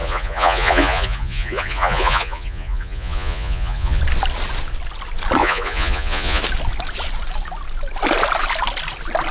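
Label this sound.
water splashing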